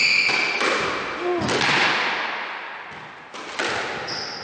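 Squash rally: a string of sharp knocks as the rubber ball is struck by rackets and hits the court walls, each knock ringing on in the echoing court.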